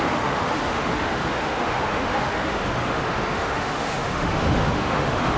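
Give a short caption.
Steady rush of wind and water on the river, with no single distinct event.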